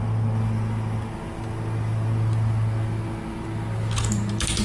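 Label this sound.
computer keyboard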